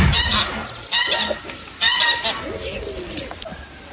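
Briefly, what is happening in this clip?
Farmyard fowl calling faintly.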